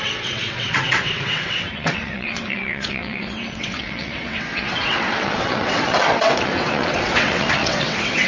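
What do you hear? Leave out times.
Namak paray dough strips frying in hot oil in a large karahi, a steady sizzle.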